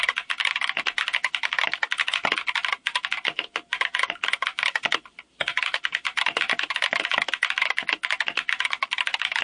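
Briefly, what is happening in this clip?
Fast typing on a mechanical keyboard with stock Novelkeys x Kailh Cream linear switches, Maxkey SA doubleshot ABS keycaps, an FR4 plate and a Tofu60 aluminium case: a dense, continuous run of keystrokes.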